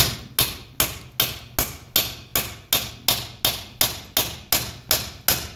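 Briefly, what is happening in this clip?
Hammer striking a steel drift tool to drive a new shift-detent bushing to depth in the case of a ZF S5D 320Z five-speed gearbox. Sharp taps come in short runs.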